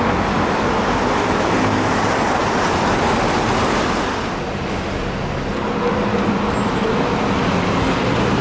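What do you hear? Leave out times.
City street traffic with double-decker buses passing close by: engine hum and tyre noise.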